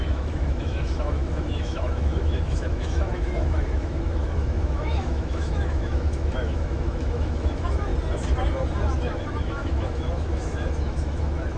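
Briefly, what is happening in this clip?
Inside the upper deck of a moving double-decker bus: a steady low rumble of engine and road noise, with indistinct voices in the background.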